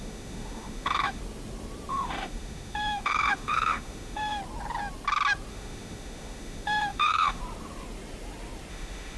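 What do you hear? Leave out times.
Common cranes calling.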